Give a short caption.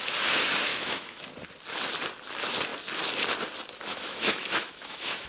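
Handling and unpacking a large hiking backpack: nylon fabric rustling and scraping as gear is pulled out, with several sharp clicks among it.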